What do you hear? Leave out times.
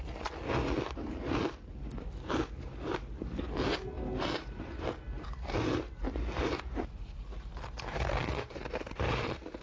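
Chunks of fluffy frozen ice bitten and chewed close to a clip-on microphone.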